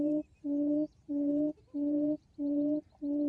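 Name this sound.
quail call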